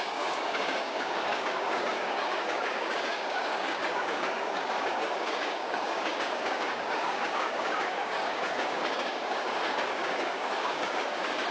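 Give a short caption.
Kyiv metro train heard from inside the car while running at speed: a steady rolling noise of wheels on rails, with faint regular clicks over the rail joints.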